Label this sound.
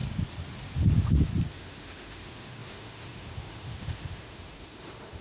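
crumbling ash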